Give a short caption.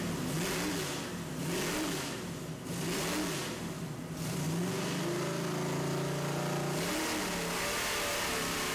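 647-horsepower 434 cubic-inch small-block Chevy V8 on an engine dyno: revved in several short blips, held briefly at a steady speed.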